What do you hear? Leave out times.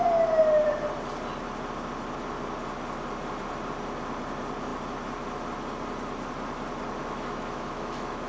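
Steady running drone of a city bus heard from inside while it drives.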